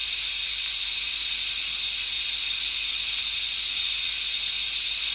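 TIG welding arc running off car batteries, a steady even hiss with no crackle or breaks, as the torch is held on the weld pool.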